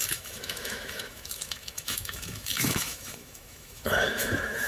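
Plant roots crackling and tearing as firmly stuck aquarium plants are pulled off a rock by hand, with scattered small clicks and one louder snap a little before three seconds in.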